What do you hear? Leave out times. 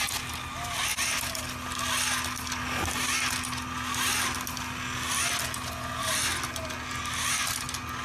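LEGO Boost walking robot stepping across concrete paving: its motor whirring over a steady hum.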